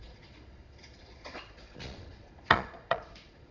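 Crushed ice clinking in a glass mug while it is drunk from, then the glass set down on a granite countertop with a sharp knock a little before two and a half seconds in, followed by a lighter clink.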